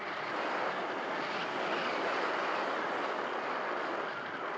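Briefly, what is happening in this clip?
Airflow rushing over the microphone of a camera mounted on a small RC glider in flight: a steady rushing noise with no clear motor whine, swelling and dipping a little in level.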